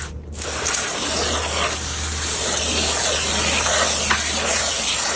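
Pistol-grip hose nozzle spraying a jet of water into a plastic 5-gallon pail, filling it to mix bentonite powder. It makes a steady hiss that breaks off briefly a little under half a second in, then runs on.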